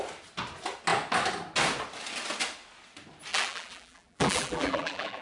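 Repeated knocks and clatter of kitchen items being grabbed and dropped into cardboard moving boxes, with a louder bang about four seconds in.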